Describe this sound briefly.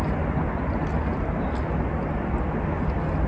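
Steady low rumble of a Norfolk Southern manifest freight train heard from far off, mixed with wind noise on the microphone.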